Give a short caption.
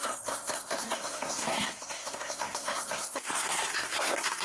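Butcher's chopper blade being sharpened on a wet whetstone: rapid back-and-forth scraping strokes of steel on stone.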